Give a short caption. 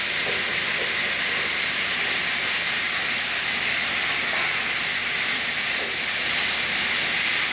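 Polyester popcorn agglomerator running: a steady, loud hissing rush of machine noise as granules pour from its discharge chute, with a faint low hum underneath.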